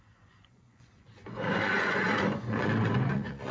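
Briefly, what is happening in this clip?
Small plastic toys being handled and set down on a tabletop: scattered light clicks and taps of plastic figures and cups.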